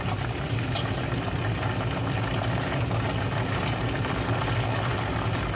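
Chicken deep-frying in a pot of oil: a steady sizzle over a constant low hum, with a single click of metal tongs about half a second in.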